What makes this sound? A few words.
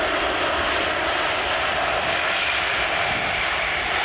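jet aircraft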